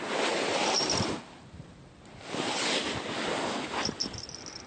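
Wind gusting across the microphone in two swells of rushing noise, the second starting about two and a half seconds in. Near the end come a few faint high jingles from the twin bite-alarm bells on the ice-fishing rod tip.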